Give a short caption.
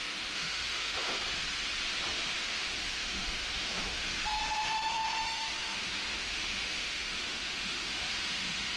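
Steady hiss of steam from a steam locomotive as its train of coaches rolls slowly past.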